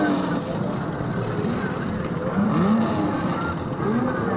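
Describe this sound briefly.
Racing engines revving over and over, each rev a quick rise in pitch, over a constant background of voices.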